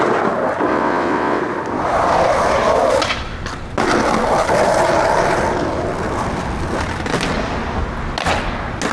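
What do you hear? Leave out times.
Skateboard wheels rolling on rough asphalt in several runs, broken by the sharp snap of the tail popping and the crack and clatter of the board hitting the ground on landings and bails.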